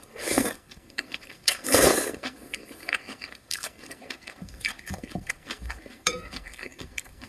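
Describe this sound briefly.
Close-miked eating of chewy jjolmyeon noodles: several loud slurps of noodles.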